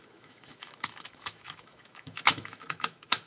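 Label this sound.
action figure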